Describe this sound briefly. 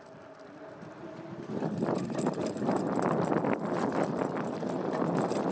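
Dog scooter with large air-filled wheels rolling fast over a dirt trail behind running huskies.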